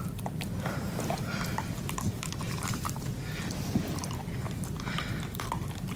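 A dog chewing a small treat, faint crunching and scattered small clicks of teeth and mouth.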